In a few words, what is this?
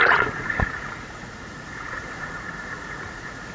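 water splash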